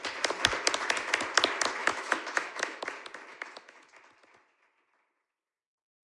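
Audience applauding in a lecture hall, many hands clapping together, then dying away about four seconds in.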